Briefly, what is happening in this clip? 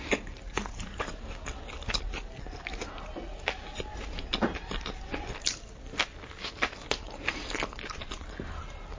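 Close-miked eating: chewing and biting with irregular sharp crunches and wet mouth clicks.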